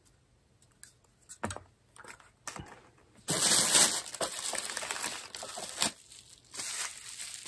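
A few light clicks and taps of small parts set down. About three seconds in, loud crinkling of plastic packaging and bubble wrap begins and runs on, uneven, as a packed part is handled.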